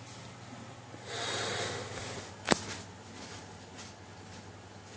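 A brief rustle about a second in, then one sharp click, and a faint double click near the end.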